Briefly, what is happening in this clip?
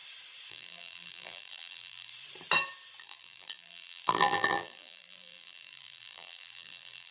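Lettuce leaves being torn and handled by gloved hands over a ceramic plate, faint crackles over a steady hiss.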